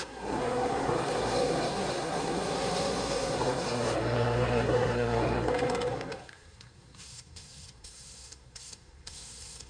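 Bench grinder running with a wire wheel brushing burrs off the sharp edges of a steel bracket, a steady hum with a harsh rasp. About six seconds in it cuts off, and short hisses of an aerosol spray-paint can follow.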